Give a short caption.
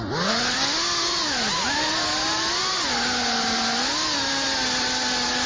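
Brushless motors and propellers of a CineLog35 FPV cinewhoop drone buzzing in flight over a hiss of rushing air, the whine rising and falling continuously with throttle.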